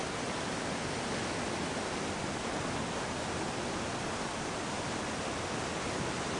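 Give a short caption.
Waterfall: water pouring and splashing in a steady, loud rush with no change.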